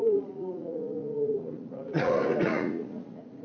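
A person's voice held in one long call that falls in pitch, then a loud, harsh vocal burst a little over one and a half seconds in, and a short call near the end.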